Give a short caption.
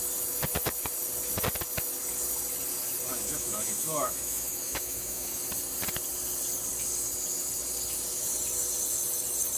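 Wire EDM machine cutting: a steady high hiss from the sparking wire and its water flush over a steady electrical hum.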